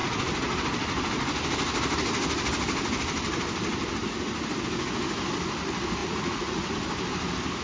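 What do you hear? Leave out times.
WashTec SoftCare² Pro rollover car wash in its shampoo brush-wash stage.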